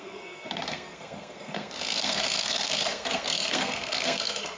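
Electric hand mixer running, its beaters whipping whipped cream and sweetened condensed milk. The motor's whine rises as it speeds up at the start, the mixing grows louder in the middle, and it eases off near the end.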